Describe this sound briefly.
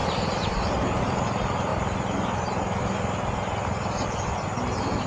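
Steady low engine rumble with wind noise on the microphone, from a vehicle travelling along at an even speed.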